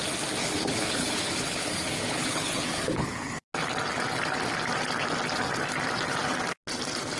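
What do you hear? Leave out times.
Meat and vegetable stew simmering in a wide pan on a gas hob, a steady bubbling hiss.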